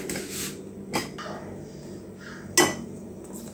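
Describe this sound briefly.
Chopsticks stirring dry flour in a glass mixing bowl, with scattered clicks as the sticks knock against the glass.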